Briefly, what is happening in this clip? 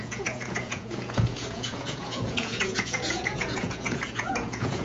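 Pug puppies squirming in a plastic laundry basket: small squeaks and whimpers, with claws scratching and clicking on the plastic.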